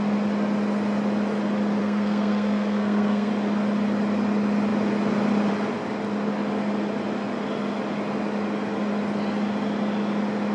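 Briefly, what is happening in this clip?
Steady machinery drone on a car ferry's enclosed vehicle deck: a constant low hum over a wash of mechanical noise.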